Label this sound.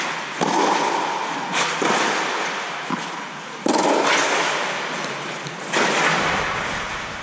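tennis ball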